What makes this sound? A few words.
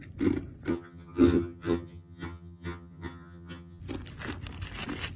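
ice chewing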